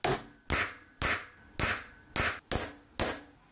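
Ball-peen hammer striking copper sheet on a steel bench block: eight sharp, evenly paced strikes about two a second, each with a brief metallic ring. The strikes dimple the copper into a hammered texture.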